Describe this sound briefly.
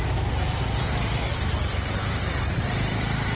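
Street traffic: vehicle engines running and passing close by, with a steady low rumble.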